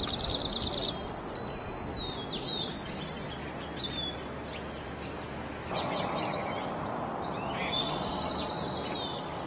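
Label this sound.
songbird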